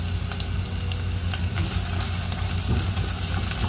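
Sliced shallots and minced garlic sizzling in hot oil in a pot, over a low steady hum. A spatula stirs them in the second half, with one sharp knock against the pot about two and a half seconds in.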